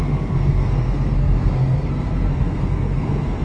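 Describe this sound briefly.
Suzuki car driving at speed, heard from inside the cabin: a steady low rumble of engine and tyre road noise.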